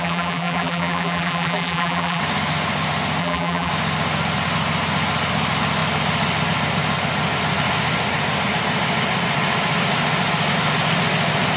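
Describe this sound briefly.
Diesel locomotive hauling a passenger train, its engine running steadily and growing louder as it approaches.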